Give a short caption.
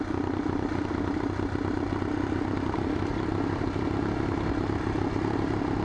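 Yamaha XT dual-sport motorcycle engine running at a steady pace while riding on loose gravel, with the tyres crunching over the stones.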